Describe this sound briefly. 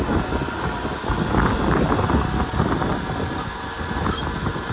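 Mumbai suburban electric local train: a steady whine of several tones over a rumble, with spells of rattling and clattering.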